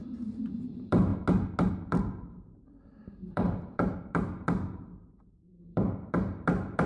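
Claw hammer driving cable staples into a wooden stud to fasten Romex cable, in three quick runs of about five blows each, about four blows a second.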